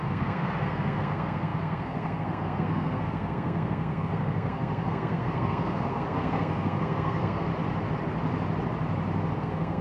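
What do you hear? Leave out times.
Engines of a column of eight-wheeled armoured personnel carriers driving along a road: a steady low drone.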